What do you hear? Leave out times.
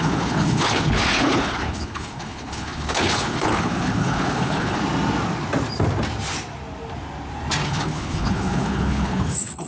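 Garbage truck's engine running and revving in surges while the hydraulic lift whines up and down, with about eight sharp bangs of trash bins being slammed and knocked against the truck during the collection cycles.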